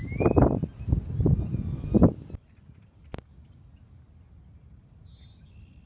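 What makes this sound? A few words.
birds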